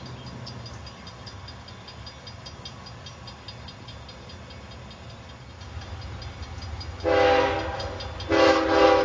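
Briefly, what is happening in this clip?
Air horn of a Canadian National GE Evolution Series diesel locomotive sounding its grade-crossing signal.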